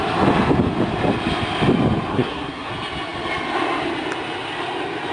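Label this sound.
jet aircraft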